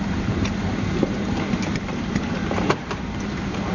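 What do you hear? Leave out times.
Inside a Boeing 767 airliner cabin on the ground: a steady low hum from the aircraft's engines and air systems, with scattered light clicks and knocks.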